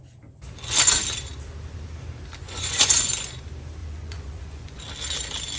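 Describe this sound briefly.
Restored Stanley hand drill being cranked in three short spins, its metal gears whirring and clinking.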